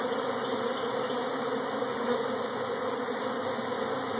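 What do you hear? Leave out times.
Honey bees buzzing in a steady, even hum as a cutout colony is being hived.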